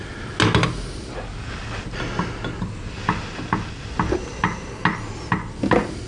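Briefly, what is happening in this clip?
A kitchen utensil knocking against cookware.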